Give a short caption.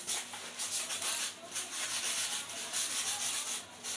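Continuous rubbing or scraping against the surface of a painted sign board, in uneven back-and-forth strokes, over a faint steady low hum.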